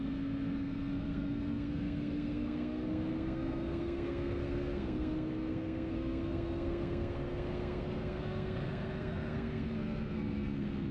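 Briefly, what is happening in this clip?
Ducati Panigale V4S's V4 engine through a full Akrapovic titanium racing exhaust, heard from the rider's seat on the move. The revs climb under acceleration.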